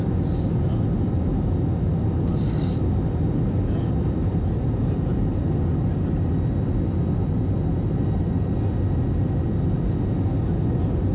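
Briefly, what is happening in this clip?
Cabin noise inside an Airbus A320-family airliner on final approach to land: a loud, even low rumble of engines and rushing air.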